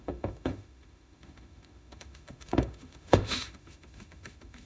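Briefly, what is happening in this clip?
Sharp clicks and knocks of a screwdriver and hands against the DJI Phantom 4 drone's plastic shell as its body screws are put back, with fainter ticks between.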